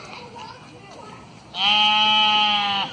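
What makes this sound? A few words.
sheep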